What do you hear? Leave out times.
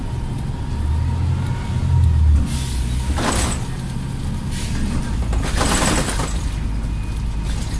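Inside a Volvo 7000 city bus under way.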